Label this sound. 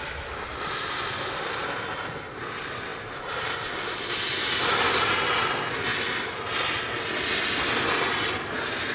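steam locomotive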